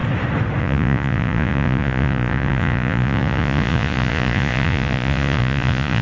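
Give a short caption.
Double-stack container well cars of a Florida East Coast Railway freight train rolling past: a steady, loud noise of steel wheels running on the rails, heaviest in the low end, with no horn sounding.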